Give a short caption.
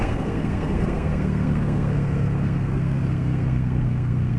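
Honda Shadow 600's V-twin engine running steadily while the motorcycle is ridden down the road, heard with wind and road noise at the rider's microphone.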